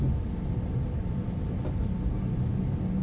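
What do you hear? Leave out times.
Running noise inside a 25T passenger coach: a steady low rumble of wheels on the rails, with a faint steady hum above it.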